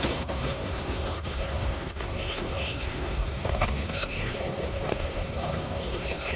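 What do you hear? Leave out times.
Insects shrilling steadily at a high pitch, with a bird's short falling chirps repeated through it.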